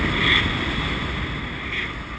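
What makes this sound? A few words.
wind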